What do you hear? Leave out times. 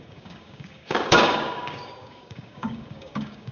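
Squash ball smacks: racket strikes and the ball hitting the walls of a glass court, each sharp crack ringing on in the hall's echo.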